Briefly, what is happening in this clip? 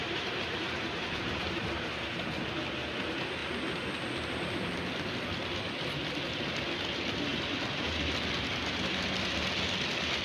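Model railway train, a Class 42 Warship diesel locomotive model hauling coaches, running on the track.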